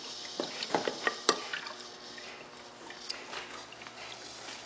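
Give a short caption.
Water bubbling and dripping with many small irregular clicks and pops, from the running HHO electrolysis cell making gas.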